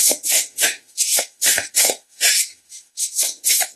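A deck of tarot cards being shuffled by hand: a run of short, soft papery swishes, about two or three a second, as the cards slide from one hand into the other.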